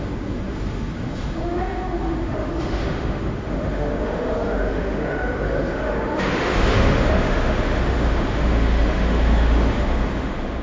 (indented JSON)
{
  "title": "Gesundbrunnencenter - Parkdeck",
  "date": "2009-03-18 20:10:00",
  "description": "18.03.2009 20:10 parking deck, closing time, tristesse, drabness ...",
  "latitude": "52.55",
  "longitude": "13.39",
  "altitude": "47",
  "timezone": "Europe/Berlin"
}